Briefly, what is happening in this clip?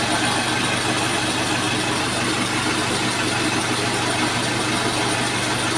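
Boom truck's engine running steadily to drive the crane's hydraulics while the crane holds a truck cab on its hook.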